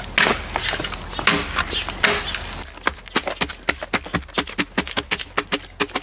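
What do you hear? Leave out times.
A heavy blade on a wooden handle chopping at the bark of a pine log to knock the dirt off.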